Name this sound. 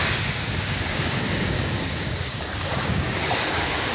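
ocean waves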